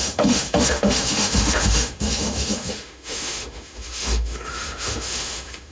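A hand scraper rasping in quick repeated strokes across the grimy metal top of a diesel fuel tank, cleaning off old dirt and residue. About three seconds in it gives way to quieter rubbing as a rag wipes the tank down.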